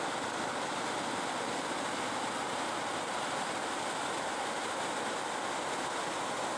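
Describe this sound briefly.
Steady rush of breaking surf and sea.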